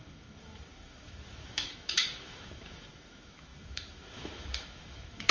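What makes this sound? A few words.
eyeglasses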